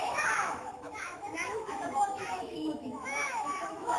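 A group of young children's voices, chattering and calling out over one another with high-pitched voices, as an audience at a puppet show.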